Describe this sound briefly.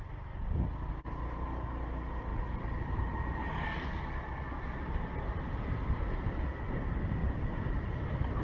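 Motor scooter riding along a city street, heard from a helmet camera: the engine running steadily under wind noise on the microphone.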